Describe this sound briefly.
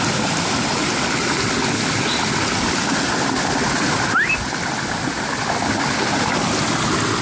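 Steady rush of a muddy creek running high after rain, pouring over and between boulders.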